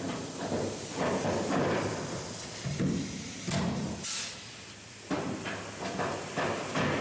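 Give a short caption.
Air-powered tool hammering on the aircraft's aluminium fuselage structure.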